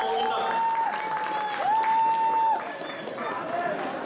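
Conch shells (shankha) blown in several long, steady, overlapping notes, each swelling in and falling away at its end; the last ends a little before three seconds in. Crowd noise and some clapping run underneath.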